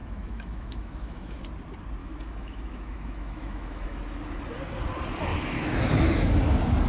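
A motor vehicle approaching and passing: a low rumble and hiss that grows louder from about four and a half seconds in and peaks near the end.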